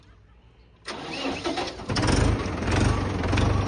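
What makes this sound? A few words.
tractor engine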